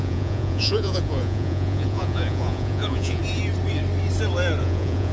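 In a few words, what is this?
car interior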